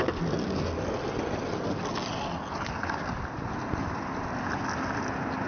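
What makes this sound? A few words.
longboard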